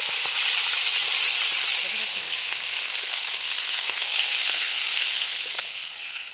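Chicken liver and kidney sizzling in hot oil: a loud, steady frying hiss with small spatters, fading in the last second.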